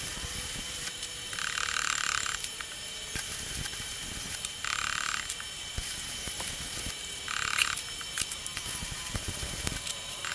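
Stick (arc) welding on the end of a stone-crusher shaft during its repair: four short bursts of quiet arc crackle a few seconds apart, with a few light clicks between them.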